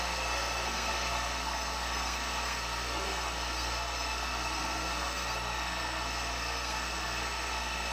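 SM Stahl robotic fettling machine running: a steady hum and whine of motors and spinning cut-off discs, with no cutting or grinding contact.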